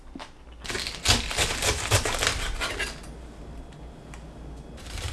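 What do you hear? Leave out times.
Chef's knife slicing a wedge of raw cabbage into thin shreds on a cutting board.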